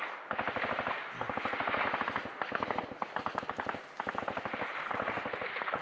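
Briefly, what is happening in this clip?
Small-arms firefight: scattered single shots and short bursts of gunfire.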